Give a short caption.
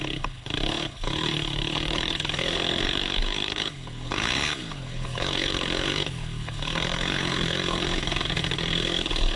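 Dirt bike with a Yamaha Jupiter four-stroke single-cylinder engine in a YZ frame, ridden off-road: the engine revs up and down over and over, with several brief drops as the throttle is rolled off.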